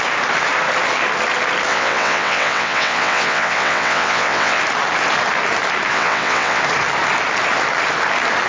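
Audience of several hundred people applauding steadily, a dense even clapping that holds at one level.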